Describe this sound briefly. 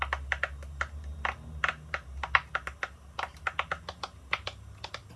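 Silicone pop-it fidget toy having its bubbles pressed one after another.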